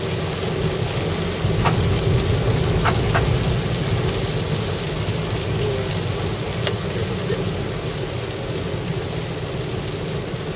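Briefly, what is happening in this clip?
Car driving on a wet road, heard from inside the cabin: steady engine and road rumble with the hiss of tyres on wet tarmac and rain.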